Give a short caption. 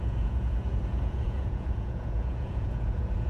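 Semi-truck cab at highway speed: a steady low engine drone and road noise, with a faint steady whine above it.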